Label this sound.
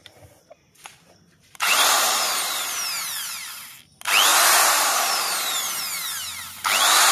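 electric drill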